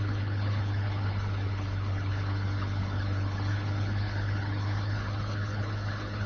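Enduro outboard motor running steadily at a constant pitch while the boat moves through floodwater, over a steady rushing noise of water.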